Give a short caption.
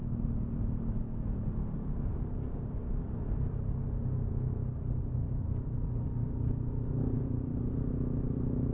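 Benelli VLX 150's single-cylinder engine running under way, its pitch rising and falling as the rider throttles and changes speed.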